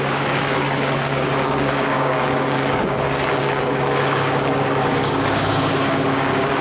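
Steady engine drone from the race convoy: support cars and a motorcycle following the cycling peloton pass close by at low speed.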